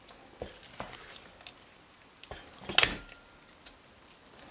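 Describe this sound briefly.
Wooden spoon stirring a thick, sticky flour halva with melting cheese in a stainless steel pot: scattered soft scrapes and clicks against the pot.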